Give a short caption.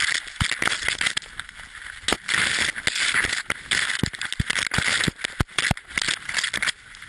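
Camera on a running sled dog's harness rattling and knocking, with snow hissing and scraping against it as the dog bounds through deep snow.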